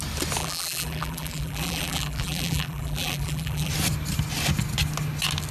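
Small scrapes and clicks as a hand grips and works the gravel-strewn plastic lid of a worm bin, with a low steady hum underneath.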